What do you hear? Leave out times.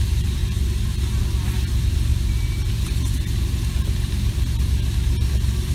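A steady low rumble with a faint high hiss above it, unchanging throughout.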